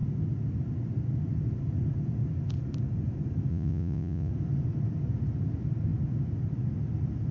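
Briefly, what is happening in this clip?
Airliner cabin noise in flight: a steady, low rumble of the engines and airflow heard from inside the cabin.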